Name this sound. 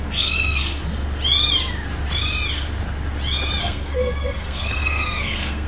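kitten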